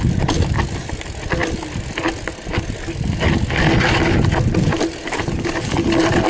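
Wind buffeting the microphone on a moving bicycle, with uneven low rumbling and scattered clicks and rattles from the bike.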